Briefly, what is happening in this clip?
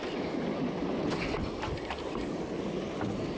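Wind buffeting the microphone and water sloshing around a small open fishing boat, with scattered clicks and knocks from handling a spinning rod and reel.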